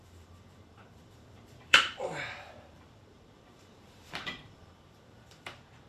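Sharp snaps and clicks of a hand PEX crimping tool closing a clamp onto a brass fitting on PEX water line. The loudest snap comes about one and a half seconds in, a single click follows about four seconds in, and a quick cluster of clicks comes near the end.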